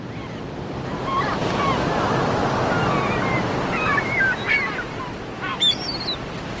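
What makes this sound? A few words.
ocean surf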